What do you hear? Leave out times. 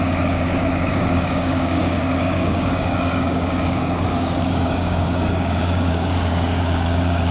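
Caterpillar RM-300 road reclaimer's heavy diesel engine running steadily as the machine works along the roadbed, a continuous low hum that holds the same pace throughout.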